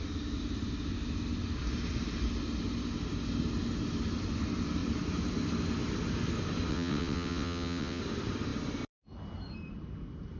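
Electric locomotive running past close by: a loud, steady rumble of wheels and running gear. It cuts off abruptly about eight and a half seconds in, leaving quieter background noise with a few faint high tones.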